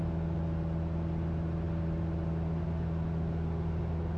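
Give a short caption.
Cessna 172's piston engine and propeller running steadily in flight, heard from inside the cabin. The engine note holds one pitch throughout, with no change in power.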